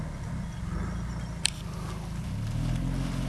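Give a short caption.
Toyota 4x4's engine revving under load as it climbs a steep muddy slope.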